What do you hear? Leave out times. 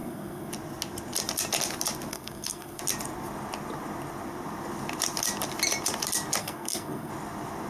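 Plastic Pyraminx puzzle being turned fast with finger tricks: quick runs of sharp clicks and clacks as its layers snap round. They come in about five bursts of a few turns each, with short pauses between, each burst one last-layer algorithm.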